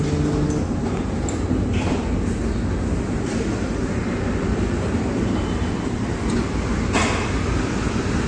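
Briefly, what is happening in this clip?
Electric linear actuator of a dental chair running steadily as the chair is driven from its foot control switch.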